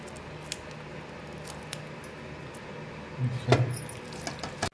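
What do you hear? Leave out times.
Gloved hand mixing raw chicken pieces into tandoori masala paste in a steel bowl: wet mixing sounds with a few sharp metallic clinks, over a low steady hum.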